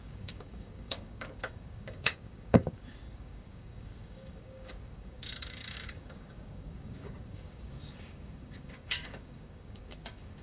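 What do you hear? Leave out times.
Spanners and metal parts clicking and clinking at a Yamaha YBR's rear axle and chain adjuster bolts while the drive chain is being tightened.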